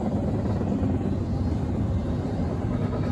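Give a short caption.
CSX double-stack intermodal train passing: steel wheels on the rails under loaded container well cars, a steady loud rolling noise.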